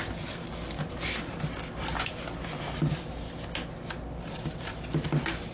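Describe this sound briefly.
Cardboard record mailer being worked open by hand: the heavy packing tape is scraped, picked and pulled.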